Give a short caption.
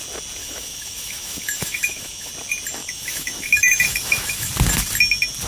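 Sheep grazing close by.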